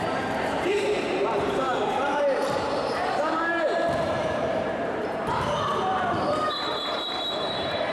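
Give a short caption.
Indoor futsal play in a reverberant hall: the ball being kicked, sneakers squeaking on the court floor in short chirps, and players calling out.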